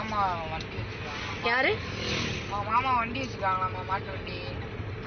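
Steady low rumble of a Tata car's engine and tyres on the road, heard from inside the cabin while driving.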